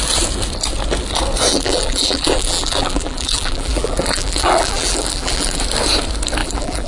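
Crisp pan-fried stuffed flatbreads (xianbing) being torn open by hand and chewed: irregular crunches and crackles of the crust, mixed with the crinkle of plastic food-handling gloves.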